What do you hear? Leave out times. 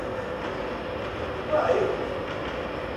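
Steady low rumbling noise.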